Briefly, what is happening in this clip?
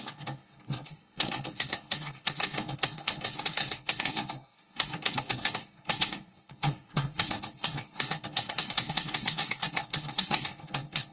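Brother portable typewriter being typed on.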